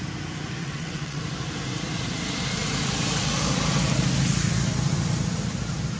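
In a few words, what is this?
vehicle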